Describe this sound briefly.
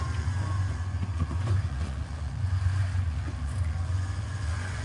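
Toyota Tacoma pickup's engine running at low revs as the truck crawls over boulders in low crawl gearing (a Marlin Crawler 4.70 crawl box).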